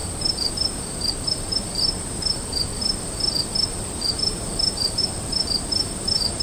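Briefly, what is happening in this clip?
Crickets chirping faintly.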